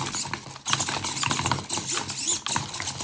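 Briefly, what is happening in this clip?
Hobby servo motors of a 3D-printed robot arm whirring and chattering in quick starts and stops as the arm is driven about by joystick, over a low steady buzz.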